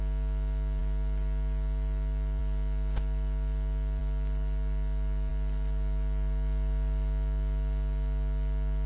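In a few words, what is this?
mains hum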